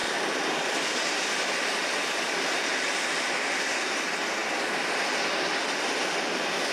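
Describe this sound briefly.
Dash 8 Q400's Pratt & Whitney PW150A turboprop engines running on the ground during startup, propellers turning.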